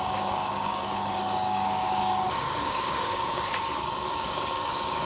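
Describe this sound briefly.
Wood lathe motor running steadily, with sandpaper rubbing at times against the spinning wooden vase.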